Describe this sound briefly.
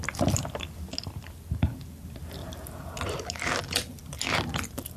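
Close-up wet chewing of raw tuna sashimi: a dense, continuous run of small smacking mouth clicks.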